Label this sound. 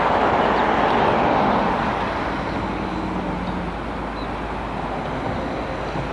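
vehicle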